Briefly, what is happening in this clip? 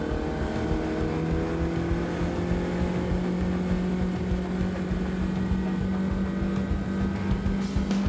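Yamaha F115 four-cylinder four-stroke outboard accelerating.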